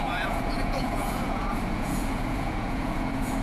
Taipei, Taiwan - Take the MRT
Taipei City, Taiwan, 7 December 2012